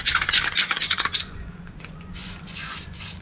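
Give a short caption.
Aerosol can sprayed into a partly drilled-out head-bolt hole in an aluminium cylinder head: a run of scratchy, crackling sputters.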